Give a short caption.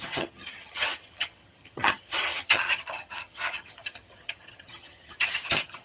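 Irregular clicks, knocks and clatter of polypropylene water pipe, fittings and hand tools being handled and fitted.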